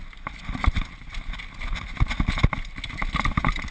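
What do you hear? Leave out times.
Xprezo Furax downhill mountain bike descending a rough trail, heard from a helmet-mounted camera: rushing wind on the microphone and a constant clatter of knocks and rattles as the bike hits rocks and roots.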